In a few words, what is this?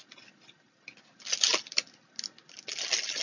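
plastic wrapper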